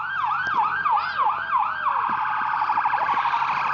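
Fire truck siren sounding a yelp of quick rising sweeps, about three or four a second. About two seconds in it switches to a much faster warble.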